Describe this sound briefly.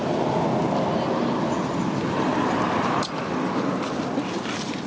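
A motor vehicle's engine running close by.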